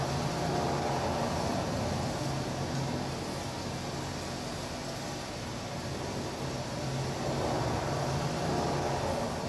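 Recorded train sound played as part of the performance: a steady low rumble and hiss, swelling about half a second in and again near the end.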